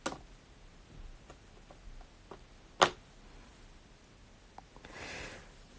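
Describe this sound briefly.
A few short clicks and taps from things handled on a desk.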